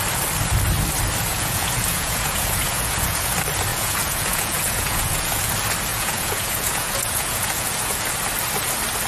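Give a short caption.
Gentle, light rain falling steadily, an even patter of drops.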